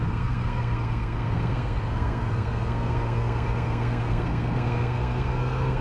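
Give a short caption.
Yamaha R6 sport bike's inline-four engine running at steady cruising revs, its note shifting only slightly, under a constant rush of wind and road noise.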